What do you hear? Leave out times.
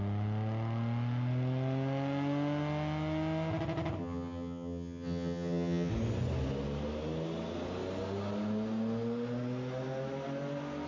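Toyota 1MZ-FE V6 with aftermarket headers and exhaust revving under full throttle on a chassis dyno.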